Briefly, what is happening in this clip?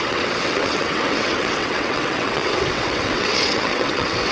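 Steady rush of the Provo River's current flowing close by.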